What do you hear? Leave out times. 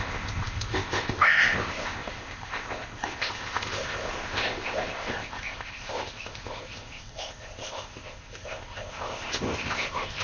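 Dogs barking and yipping excitedly in quick, repeated high-pitched yaps, with water splashing as Labradors swim in a pool.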